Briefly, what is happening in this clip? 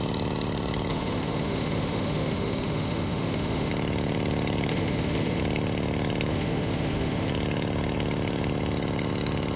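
Saito V4PR model engine running steadily with a rapid, even beat.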